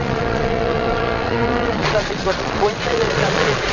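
Hyundai i20 WRC rally car's turbocharged four-cylinder engine heard from inside the cabin, held at a steady high pitch for about two seconds, then dropping sharply in pitch. A co-driver's voice calling pace notes comes in over it in the second half.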